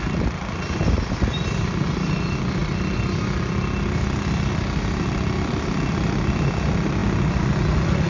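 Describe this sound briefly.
Steady engine and road noise of motorbikes and cars in city traffic, heard from a moving motorbike.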